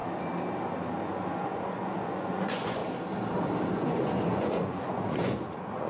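Interior noise of a Kintetsu local train car: a steady rumble and hiss, broken by sharp hisses and knocks about two and a half, four and a half and five and a half seconds in.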